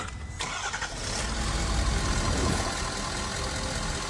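A vehicle engine running, a steady rumble that grows louder towards the middle and eases off slightly.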